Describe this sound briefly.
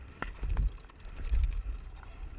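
Land yacht rolling over beach sand, heard from a camera mounted on its frame: low rumbling surges of wind and rolling noise.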